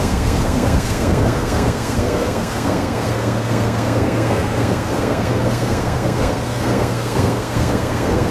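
Wind buffeting the microphone and water rushing and slapping along the hull of a small boat running wide open through light chop. The boat is driven by a Flux Marine FM115 electric outboard, which is almost dead-quiet, so wind and water carry the sound.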